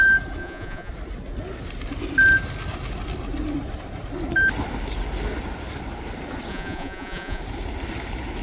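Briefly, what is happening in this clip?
A large flock of domestic pigeons cooing in a steady, continuous murmur.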